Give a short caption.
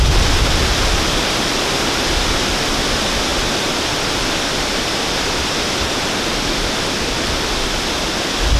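Wind through the woods: a steady hiss of stirring leaves.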